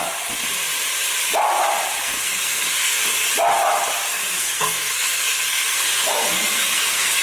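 Diced chicken frying in oil in a pot, sizzling steadily, while a spatula stirs and turns the pieces, scraping the pot about every two seconds.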